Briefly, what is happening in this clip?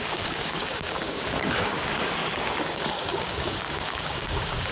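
Steady rain falling on the river surface and the bankside leaves: an even hiss dotted with many small, sharp drop ticks.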